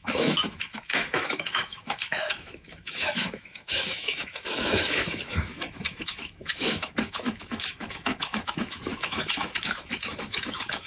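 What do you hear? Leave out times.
Close-miked eating sounds: people slurping noodles and chewing, with wet smacking clicks and breathy sucking in quick irregular runs.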